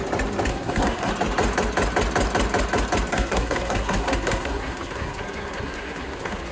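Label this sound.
tractor engine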